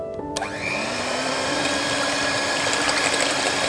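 Electric hand mixer switched on about half a second in, its motor spinning up over about a second and then running steadily as its beaters whip egg whites in a glass bowl toward soft peaks.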